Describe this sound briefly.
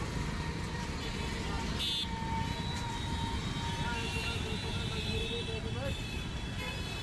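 Busy street traffic: motor scooters, auto-rickshaws and cars running past, with short horn toots now and then and people's voices mixed in.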